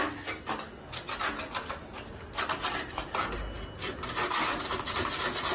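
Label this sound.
putty blade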